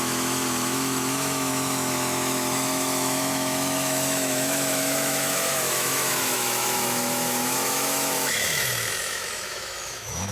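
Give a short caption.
Pulling vehicle's engine running at full throttle under load during a pull.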